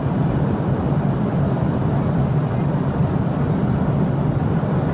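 Airliner cabin noise: a steady low drone from the plane's engines and air system.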